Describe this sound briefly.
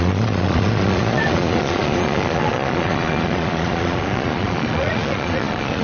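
Street traffic noise.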